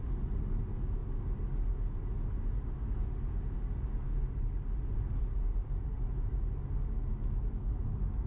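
Steady low rumble of road and tyre noise inside a Tesla Model 3 on the move, with no engine note. A single sharp click sounds just after the start.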